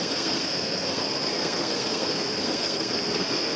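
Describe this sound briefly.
Freight cars of a CSX train rolling steadily past: a continuous rumble of wheels on rail, with a steady high-pitched whine running over it.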